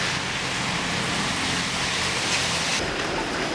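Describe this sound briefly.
City street ambience: steady traffic on wet roads, with rain falling.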